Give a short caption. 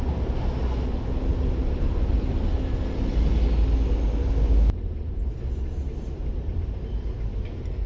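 City street traffic.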